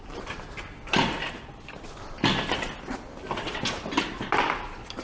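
Engine crane and the chain-hung MGB engine clunking as the engine is worked off its gearbox: three sharp metal clunks, spaced a second or two apart.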